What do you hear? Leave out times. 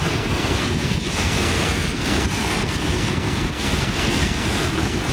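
Freight train's hopper cars rolling past close by: a steady, loud rumble and rattle of steel wheels on the rails.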